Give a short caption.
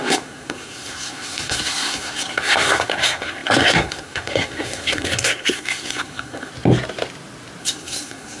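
Earbud packaging being opened by hand: sharp clicks and taps.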